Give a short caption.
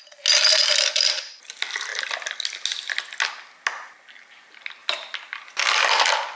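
Ice cubes dropped into a tall drinking glass, clattering and clinking against the glass in two loud bursts.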